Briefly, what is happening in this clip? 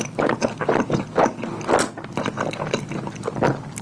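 Close-miked wet chewing and lip smacking of pasta in a creamy cheese sauce, full of sharp mouth clicks.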